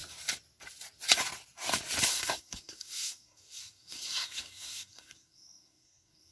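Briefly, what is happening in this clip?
Paper rustling as notebook and textbook pages are turned and loose sheets are shuffled, in a string of short brushes and flutters with brief pauses between them.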